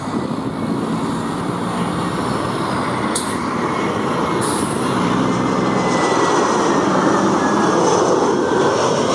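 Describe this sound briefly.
Narrow-body jet airliner passing.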